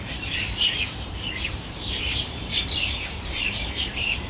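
Several small songbirds chirping over and over: many short, high chirps a few per second. Underneath is a low, steady rumble.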